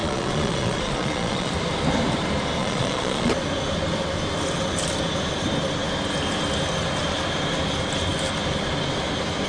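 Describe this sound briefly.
A large knife chopping through a stack of fish cake sheets on a cutting board.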